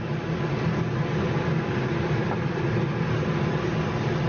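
Steady, even hum of a kitchen extractor fan over the stove while sauce is stirred in a wok, with one faint tap of the wooden spatula about two and a half seconds in.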